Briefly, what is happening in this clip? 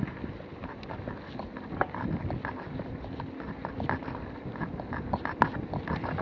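Mountain bike rolling down a dirt singletrack, heard from a handlebar-mounted camera: tyre noise with frequent clicks and rattles from the bike over bumps.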